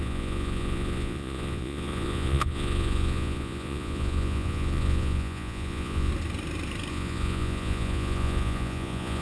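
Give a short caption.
Rental go-kart's engine heard from on board.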